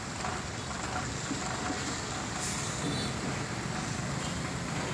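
Road traffic on a wet, potholed street: motor scooters and cars running past with a steady engine rumble and tyre noise. A short hiss comes about two and a half seconds in.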